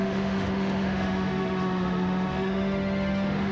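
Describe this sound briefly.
Kubota compact tractor's diesel engine running steadily under load.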